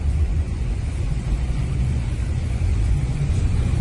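Vehicle driving through shallow floodwater, heard from inside the cabin: a steady low rumble of engine and road with an even wash of noise above it.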